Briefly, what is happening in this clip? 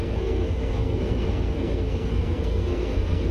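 Claas Lexion combine harvester running steadily under load while harvesting sunflowers, heard from inside the cab: a constant, loud, low drone of engine and threshing machinery.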